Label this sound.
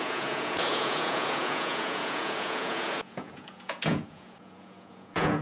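glassware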